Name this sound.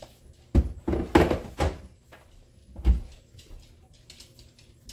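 flour container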